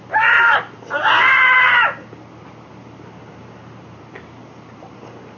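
A teenage boy's voice yelling 'ah' in drawn-out cries: one trailing off just after the start, then two more, the last about a second long, each dropping in pitch as it ends.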